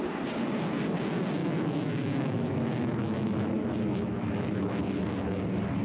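Lockheed Martin F-22 Raptor flying overhead, its twin Pratt & Whitney F119 afterburning turbofans making a loud, steady jet noise with a crackle in it.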